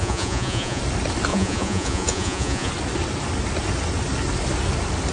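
Sliced onions frying in a large aluminium pot of hot oil: a steady sizzle with faint crackles.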